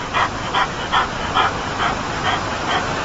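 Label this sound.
dog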